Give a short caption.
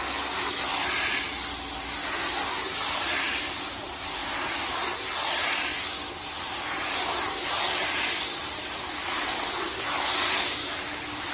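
Silage round baler-wrapper running, wrapping a maize silage bale in film.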